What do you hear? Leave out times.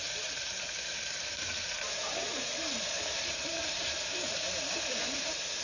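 Chopped vegetables sizzling in oil in an aluminium hangō mess tin while being stirred with a spatula.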